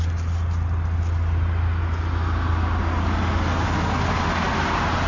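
A car passing on the road: its tyre and engine noise swells to a peak about four to five seconds in and then eases, over a steady low rumble.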